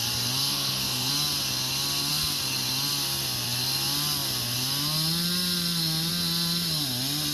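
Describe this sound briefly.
Gas chainsaw cutting through a fallen tree trunk. The engine's pitch rises and dips as the chain bites into the wood.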